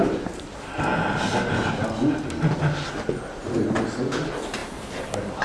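Low, indistinct murmur of people talking, with a sharp knock right at the start and a few small clicks of handling noise.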